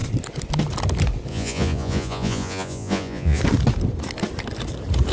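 Wrapper of a 1991 Fleer football card pack being torn open and crinkled by hand: a run of irregular crackles.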